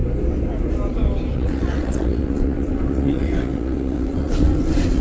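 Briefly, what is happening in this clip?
Inside an EN57 electric multiple unit under way.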